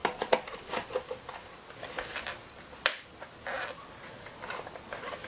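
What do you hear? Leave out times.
Scattered small clicks and scrapes as a control wire is handled and pushed into the A1 screw terminal of a DIN-rail star-delta timer relay.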